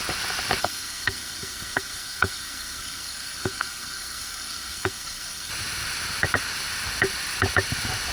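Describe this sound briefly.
Steady hiss of a waterfall's falling water.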